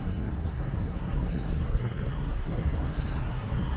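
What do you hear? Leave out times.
Crickets chirping steadily in a continuous high, pulsing chorus, over a low rumble.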